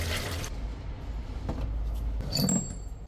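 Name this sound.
draining oil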